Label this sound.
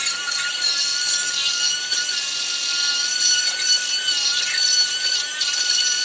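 hand blender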